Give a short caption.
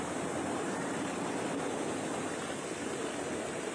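Steady rushing noise of water and wind across the flooded street.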